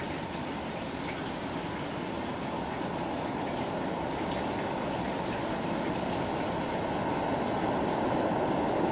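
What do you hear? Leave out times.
Omnisphere 2 rain-texture patch built from field-recorded night rain, layered with a processed copy of the rain, a Juno-60 sub and noise. It gives a dense, dull hiss of rain with most of its weight in the low mids and a darkened top.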